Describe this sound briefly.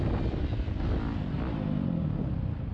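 Dirt bike engine revving, its pitch rising and falling over and over as the rider works the throttle.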